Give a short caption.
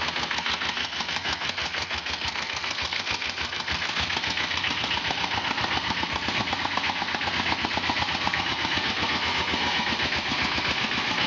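Single-cylinder air-cooled diesel engine of a Royal Enfield Bullet converted to diesel, running steadily at idle with an even, rapid beat of firing strokes.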